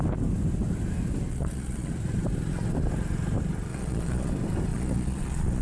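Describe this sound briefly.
Hero motorcycle's engine running at a steady cruise with low road rumble, heard from the rider's seat.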